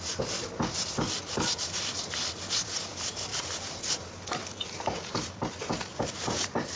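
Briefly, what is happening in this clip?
Hand plastering tools scraping and tapping on wet cement plaster on a brick wall: many short scrapes and clicks at an irregular pace as the plaster is worked and levelled.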